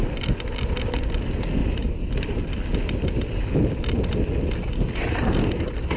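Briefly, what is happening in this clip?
Mountain bike descending a gravel trail: wind buffeting the handlebar-mounted camera's microphone over tyres crunching on loose stones, with constant clicking and rattling of the bike over the bumps.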